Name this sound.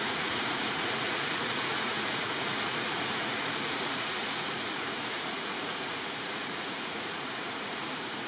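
noise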